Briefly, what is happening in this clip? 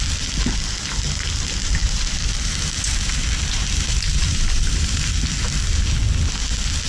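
Takoyaki batter sizzling on a hot electric takoyaki grill plate, a steady hiss with a few faint pops.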